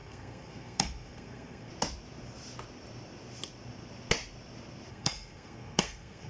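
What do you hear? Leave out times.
Heavy meat cleaver chopping a skinned cow's head on a wooden chopping stump.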